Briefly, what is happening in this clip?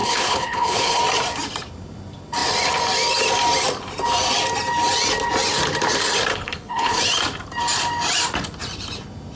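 Electric motor and gearbox of a 1/16 scale WPL RC truck whining as it drives in stop-and-start bursts, the whine rising and falling in pitch with its speed.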